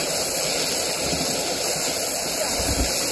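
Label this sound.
ambient hiss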